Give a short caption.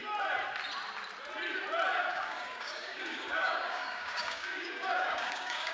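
Live basketball game in a sports hall: a basketball bouncing on the court amid loud, continuous shouting from many voices, fans and players.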